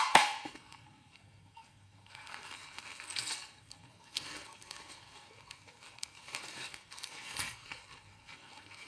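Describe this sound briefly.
Hands handling a blue plastic case of a watch case-closer press set: scattered clicks and knocks of the plastic case.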